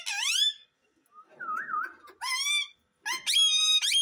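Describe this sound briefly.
Rose-ringed parakeets calling.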